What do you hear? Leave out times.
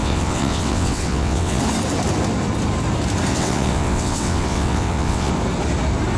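Megasaurus car-eating robot's heavy engine running with a steady low rumble as its jaws work on a car.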